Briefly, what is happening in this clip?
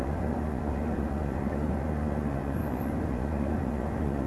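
Steady low mechanical hum with a few faint, higher steady tones above it, unchanging in level.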